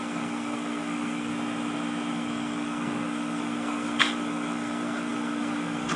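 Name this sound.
background noise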